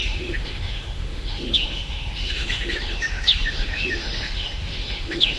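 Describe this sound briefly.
Several birds chirping and calling: many short, high chirps and quick trills overlapping, over a low steady background hum.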